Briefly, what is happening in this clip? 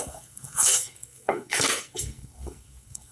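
Metal spoon and slotted skimmer clinking and scraping against a metal kadhai while turning and lifting fried pooris from the oil, about eight irregular knocks and scrapes.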